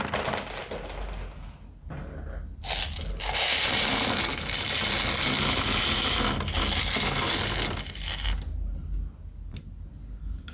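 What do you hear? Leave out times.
Scissors snipping filled balloons open and their contents dropping out: a run of short snips and knocks.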